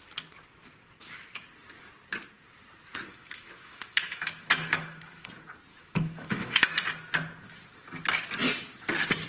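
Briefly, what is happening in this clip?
Ratchet wrench clicking rapidly while the bolts holding a washing-machine motor are unscrewed. It goes in two long runs of fast clicks with scattered clicks between and after.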